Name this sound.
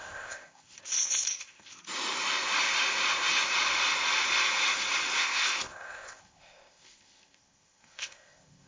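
airbrush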